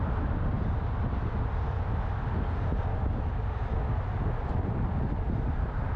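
Steady wind rush over the microphone of a camera on a road bike riding fast, mixed with the roar of road traffic passing alongside.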